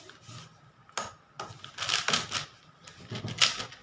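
A 4x4 puzzle cube being turned by hand: quick plastic clicks and clacks of its layers turning, in irregular bursts, the loudest near the end.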